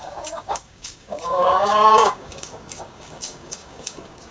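Fresh corn kernels clicking and snapping off the cob as they are shelled by hand. About one and a half seconds in, a drawn-out animal call lasting about a second is the loudest sound.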